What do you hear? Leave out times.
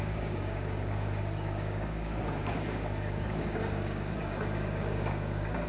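Diesel engines of a Caterpillar E70 crawler excavator and a waiting tractor running steadily, with scattered knocks and clatter as the excavator bucket digs and drops soil into the tractor's trolley.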